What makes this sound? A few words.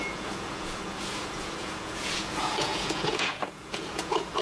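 espresso machine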